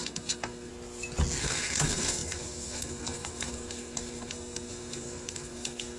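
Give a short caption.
Irregular clicks and taps of a screwdriver and small metal parts against a Rochester Quadrajet carburetor as it is taken apart, a few of them louder, over a steady low hum.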